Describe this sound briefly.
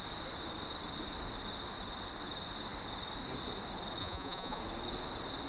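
Night insects trilling in one steady, unbroken high note.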